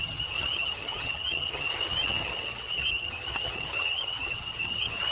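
Night chorus of many small calling creatures: short high chirps repeating rapidly and without a break, over a low background rumble.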